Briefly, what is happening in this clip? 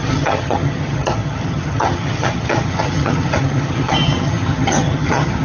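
Spatula stirring chopped tomatoes and onions in a pan on a high flame, with repeated irregular clinks and scrapes against the pan over a faint steady frying sizzle.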